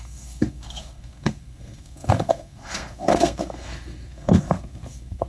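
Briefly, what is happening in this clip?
Cardboard box and packaging being handled: irregular light knocks, taps and scrapes of cardboard.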